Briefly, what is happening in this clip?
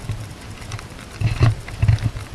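Footsteps and knocks from someone walking through a submarine's narrow compartments: irregular soft thumps and light clicks.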